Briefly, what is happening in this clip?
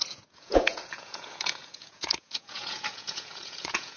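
Small homemade remote-control car driving over rough concrete, its motor and plastic wheels making a crackly rattling noise. The noise is loudest as it sets off, fades as the car moves away, and is broken by a few sharp knocks.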